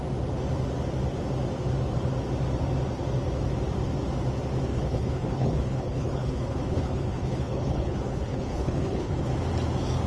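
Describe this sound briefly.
Steady drone of a semi-truck's diesel engine with tyre and road noise, heard from inside the cab while cruising at an even speed.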